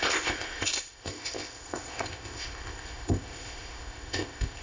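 Hard clinks and knocks on a glass chopping board as tools are moved and set down on it: two sharp clinks in the first second, then a scattering of lighter taps.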